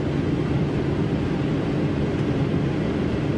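Steady rushing noise on the flight deck of a Boeing 777 on final approach: airflow over the airframe and the engines, with a low hum beneath.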